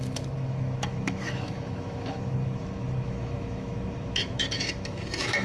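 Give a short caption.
Metal spoon and ladle clinking and scraping against a metal pot while stirring and scooping boiled lentils, over a steady background hum.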